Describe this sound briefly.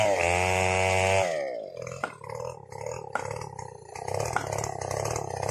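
Stihl 070 two-stroke chainsaw cutting into a mahogany trunk at full throttle, its pitch dipping and rising over and over as the chain bites.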